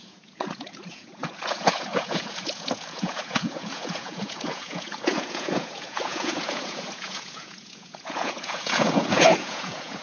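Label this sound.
dog splashing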